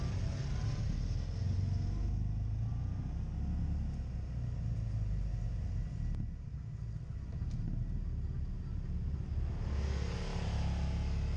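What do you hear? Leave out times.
ATV engine running under way on a trail, its pitch rising and falling as the throttle changes, with a few spells of rushing hiss.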